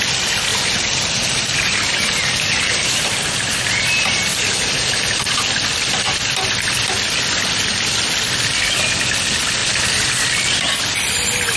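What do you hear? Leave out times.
Chicken tikka pieces on skewers sizzling over hot charcoal on a barbecue grill, a steady crackling hiss.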